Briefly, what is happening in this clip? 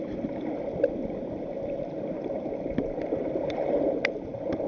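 Underwater recording from a HydroMoth hydrophone in a shallow lagoon during a hurricane: a steady, dense rumble of storm-churned water with scattered sharp metal-on-metal clinks from the recorder's water-bottle rig.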